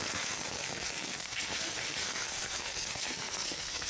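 Hot oil poured over dried red chillies, Sichuan peppercorns and scallions on a bowl of maoxuewang, sizzling steadily with a scatter of small crackles. This is the final hot-oil pour that blooms the spices.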